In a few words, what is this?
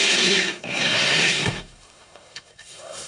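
power drill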